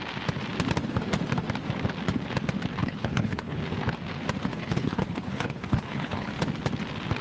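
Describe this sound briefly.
Aerial firework shells bursting in a continuous barrage: dense, overlapping bangs and crackle with no pause.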